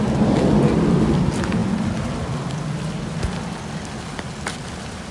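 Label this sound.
wind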